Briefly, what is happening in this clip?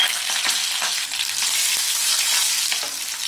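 Curry leaves and green chillies sizzling in hot oil in a stainless steel kadhai, the tempering for onion sambar. A steady frying hiss runs through it, with light clicks from a wooden spatula stirring against the pan.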